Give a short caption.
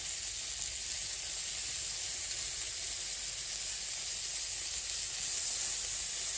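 Sausages sizzling in a stainless steel sierra cup lid used as a frying pan.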